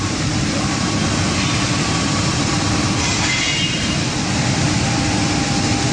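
CNC milling machine running, its spindle turning and the cutter working metal. A steady mechanical hum over dense noise, with a brief higher whine about three seconds in.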